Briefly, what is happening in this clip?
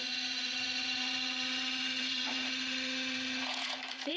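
Battery-powered toy garbage truck's small electric motor whirring steadily as it drives the lift arm.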